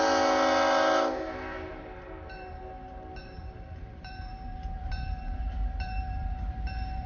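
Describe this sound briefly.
Diesel locomotive engine idling close by with a steady low rumble.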